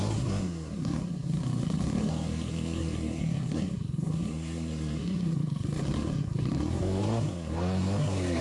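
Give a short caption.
Dirt bike engine revving up and down in repeated surges under load on a steep, rocky climb, with occasional knocks.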